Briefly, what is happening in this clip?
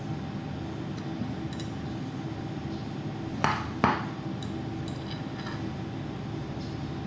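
Metal fork working through buttercream icing.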